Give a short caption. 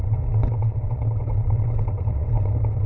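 Steady low rumble of a bicycle in motion, made by wind and road vibration picked up through a handlebar-mounted GoPro Hero 4, with scattered small clicks and knocks.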